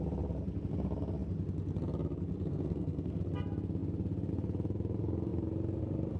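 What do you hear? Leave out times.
Motorcycle engine running steadily at low revs, heard close up from the rider's own bike, with no revving or changes in pitch.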